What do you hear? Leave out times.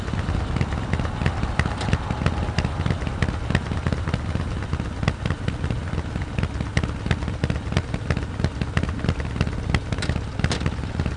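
Harley-Davidson Forty-Eight's air-cooled V-twin running through Vance & Hines aftermarket exhaust pipes: a steady, deep stream of exhaust pulses.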